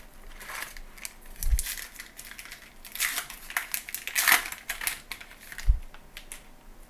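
Trading card pack wrapper being torn open and crinkled by hand, in irregular crackly bursts as the cards are pulled out. Two dull thumps from handling fall about 1.5 and 5.5 seconds in.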